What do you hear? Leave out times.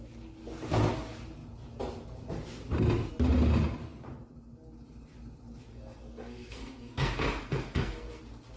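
Kitchen handling noises: a series of separate knocks and thumps as things are moved and set down.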